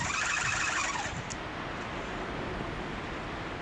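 A steady rushing background noise with no clear source. There is a faint pitched sound in the first second, and a brief click about one and a half seconds in.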